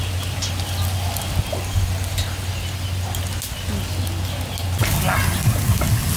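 Bamboo skewers of chicken wings clicking and knocking against a wire-mesh grill over charcoal as they are turned by hand, in scattered sharp clicks over a steady low hum. About two-thirds in, the clicks come thicker and louder.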